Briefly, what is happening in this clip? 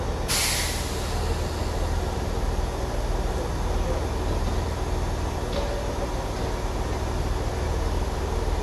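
Class 166 Networker Turbo diesel multiple unit idling at the platform with a steady low rumble.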